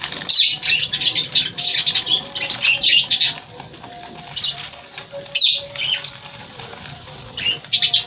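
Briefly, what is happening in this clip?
Lovebirds chirping in short, scattered high bursts.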